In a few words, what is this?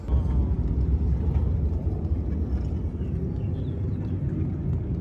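rumble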